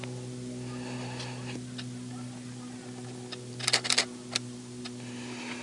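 DSLR camera shutter clicking: a quick run of several shots about three and a half seconds in, with single clicks before and after. Under it is a steady low hum.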